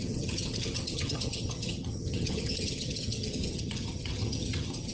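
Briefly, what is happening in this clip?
Swiftlets clicking and chattering in a rapid, dry, irregular stream, over a steady low hum.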